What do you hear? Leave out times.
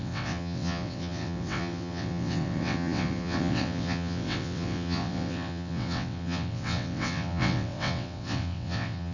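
Bolinhos de chuva (dough balls) deep-frying in hot oil in an aluminium pot: a steady sizzle full of sharp crackles and pops, with a metal spoon stirring and turning them in the pot.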